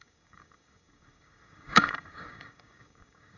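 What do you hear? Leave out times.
Handling noise on a body-worn camera as the angler casts a fishing rod: scattered rustling and scraping of the jacket sleeve.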